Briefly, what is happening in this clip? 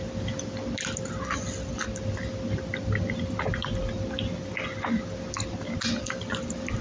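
A person chewing a chocolate chip cookie close to the microphone.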